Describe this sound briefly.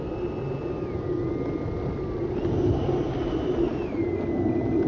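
Electric ducted fans of model jets whining over a steady rush of air, several at once.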